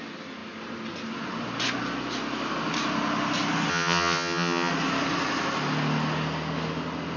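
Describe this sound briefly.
A vehicle engine runs while a utility trailer rattles as it moves.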